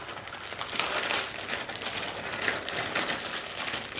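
Thin black plastic packaging crinkling and rustling as it is pulled open by hand to unwrap a small item.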